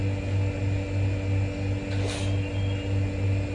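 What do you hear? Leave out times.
Steady low mechanical hum, like a fan or household appliance running, with a few faint clicks over it.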